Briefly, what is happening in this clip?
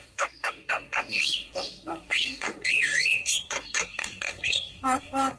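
Male Javan myna (jalak kebo) singing a fast, near-continuous run of harsh squawks, chattering notes and quick whistled sweeps.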